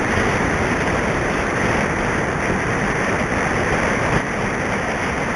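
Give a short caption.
Wind rushing over the microphone of a bike-mounted camera, with road noise, as a mountain bike rides fast down a lane.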